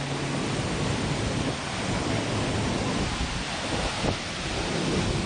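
Waterfall's steady rush of falling water.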